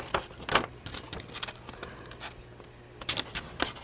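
A sheet of paper being handled and folded in half by hand: faint, scattered crinkles and light taps as it is turned and creased.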